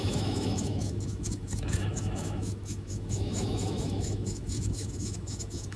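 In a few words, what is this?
paintbrush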